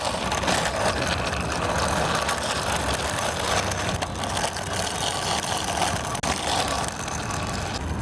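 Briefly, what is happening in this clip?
Plastic wheels of a toy car rolling as it is pushed by hand along rough concrete: a continuous gritty rattle.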